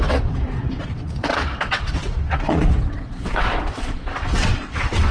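Footsteps crunching on a gritty floor, a step about every second.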